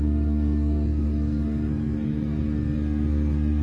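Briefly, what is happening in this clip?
Boeing 737-700's CFM56-7B jet engines at climb power, heard inside the cabin as a steady drone with a low hum of several held tones.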